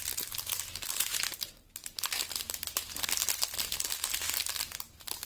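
Small sealed plastic packets of diamond painting drills crinkling as they are handled and turned over, a dense crackle with two brief lulls, about one and a half seconds in and near the end.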